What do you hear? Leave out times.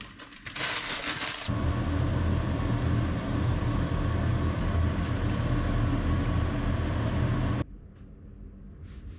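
Steady hum and hiss of cooking on a gas stove with a low drone.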